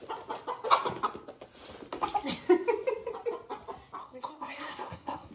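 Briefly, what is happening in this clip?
Domestic hens clucking and squawking in short pitched calls.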